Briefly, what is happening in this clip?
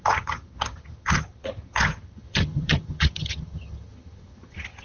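Homemade white glitter slime being kneaded and pressed with the fingers, giving faint, irregular wet clicks and squelches.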